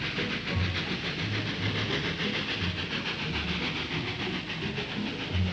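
Narrow-gauge steam train running: steady steam hiss over a fast, even rhythm, with irregular low thumps underneath.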